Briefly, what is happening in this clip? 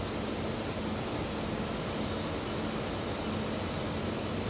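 Steady low hum of motor vehicle engines idling with traffic noise around them.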